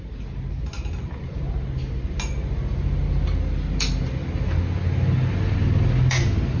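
A plug being pushed into a wall socket and the socket's switch flicked: a few sharp clicks, the loudest near the end, over a low rumble of handling noise.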